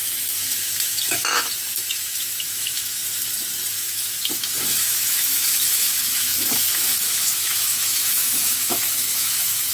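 Chopped onion sizzling steadily in hot vegetable oil in a kadai as it is stirred with a spatula. A loud knock comes about one and a half seconds in, and a few lighter knocks follow as it is stirred.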